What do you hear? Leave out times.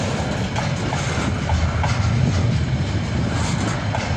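KiwiRail freight wagons loaded with open-top bulk containers rolling past at close range: a steady rumble of steel wheels on rail, with scattered clicks as the wheels cross rail joints.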